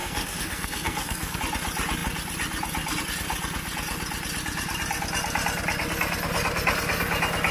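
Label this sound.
engine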